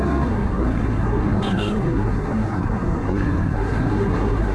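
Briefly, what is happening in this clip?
KTM Duke single-cylinder motorcycle engine running under way.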